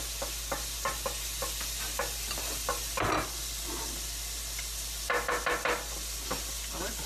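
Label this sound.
frying food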